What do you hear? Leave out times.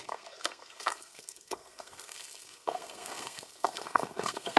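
Hands tossing and kneading raw chicken drumsticks in a plastic basin to work in the seasoning: irregular wet squelches and slaps of the meat.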